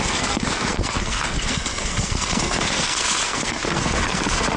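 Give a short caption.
Wind buffeting the microphone of a camera riding on a mountain bike, over the bike's rattling and many small knocks as it runs down a rough trail.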